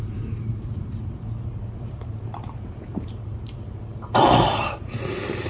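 A man sipping hot soup from a spoon with faint slurps and small mouth clicks, then a loud sharp exhale about four seconds in, followed by a long breathy hiss drawn through clenched teeth.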